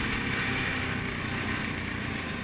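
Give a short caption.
Motorcycle engines running at highway speed, with steady wind noise on a helmet-mounted camera.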